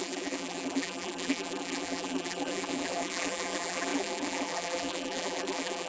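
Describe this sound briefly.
Train running along its rails, heard from on board at a carriage window: a steady, even noise of wheels and carriage that holds unchanged throughout.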